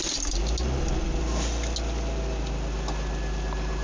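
BMW 325Ci's straight-six engine idling steadily just after starting on the newly fitted starter motor, with a few light clicks in the first second.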